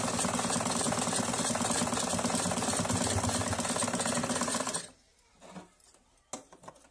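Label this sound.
sewing machine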